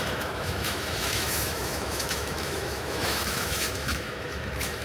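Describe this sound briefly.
Pruning shears cutting mandarin orange branches.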